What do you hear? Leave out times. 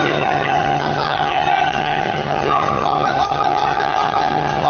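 Voices calling out and shouting in a sports hall during a wrestling bout.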